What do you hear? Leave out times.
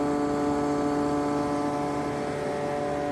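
Wadkin planer/thicknesser running steadily: its electric motor and cutter block give a constant hum with a whine above it that holds the same pitch throughout.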